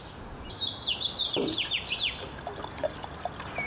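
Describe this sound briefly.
A songbird singing in repeated runs of quick downslurred notes while paint thinner is poured from a metal can into a plastic container.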